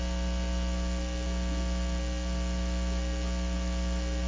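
Steady electrical mains hum on the broadcast audio line, a low buzz with many even overtones, unchanging throughout, with no speech over it.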